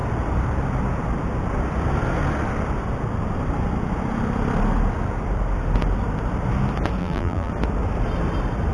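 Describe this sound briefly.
Motorcycle engine and road noise in slow traffic, a steady low rumble.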